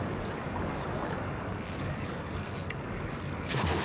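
Steady rush of wind and sea, with a sudden louder gust buffeting the microphone near the end.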